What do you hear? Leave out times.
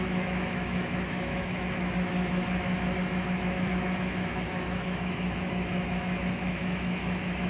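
A vehicle engine idling, a steady low hum with a fast even throb, heard from inside the cab.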